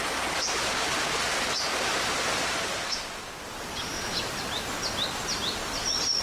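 Forest ambience: a steady rushing hiss with short, high bird chirps about once a second. A little past halfway the hiss drops and a quicker run of short chirps follows.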